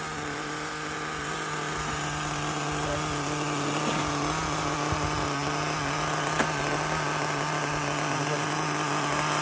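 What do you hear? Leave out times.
Small nitro glow engine of a 1/10 Kyosho on-road RC car idling steadily on a test run after a seized engine was serviced.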